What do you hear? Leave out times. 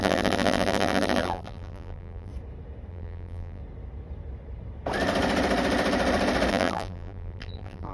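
Domestic electric sewing machine stitching in two bursts.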